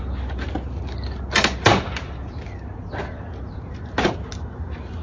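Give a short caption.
Irregular sharp knocks, clicks and scrapes from gloved hands and a tool working at a house's roof eave and soffit.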